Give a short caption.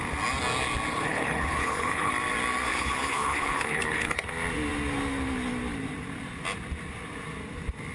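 Motocross dirt bikes racing in a pack, heard from on board one of them: the near engine revs up and falls back again and again as it works through the corners.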